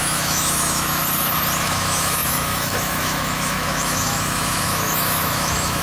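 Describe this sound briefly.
Several 1/10-scale electric RC touring cars racing, their motors whining high and sweeping up and down in pitch again and again as the cars speed up and slow for the corners, over a steady hum.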